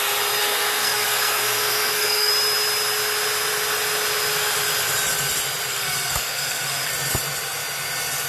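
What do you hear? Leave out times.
Evolution steel chop saw with its carbide-tipped blade running steadily and cutting through 3-inch angle iron.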